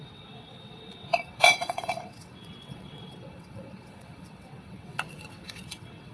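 Steel puja plate and small metal vessels clinking as they are handled, with a short ringing metal clatter about a second in, the loudest sound, and a few lighter clinks around five seconds in.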